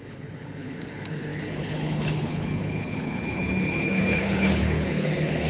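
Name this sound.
motorbike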